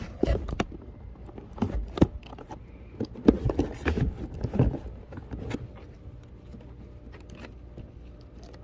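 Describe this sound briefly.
Hands pulling and working at a cardboard shipping box with plastic wrapping inside: irregular rustles, scrapes and taps, with a couple of quieter stretches.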